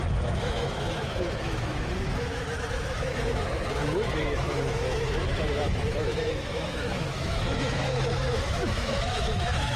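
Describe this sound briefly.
Several people talking in the background outdoors, over a steady low rumble.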